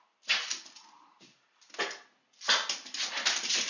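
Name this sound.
dog footsteps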